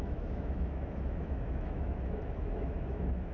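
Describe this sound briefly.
Steady low rumble and hiss of a KTX high-speed train, heard from inside the passenger car.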